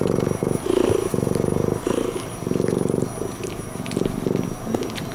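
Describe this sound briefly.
Domestic cat purring loudly, the purr swelling and fading with each breath, with faint clicks as it suckles on a fleece blanket while kneading it.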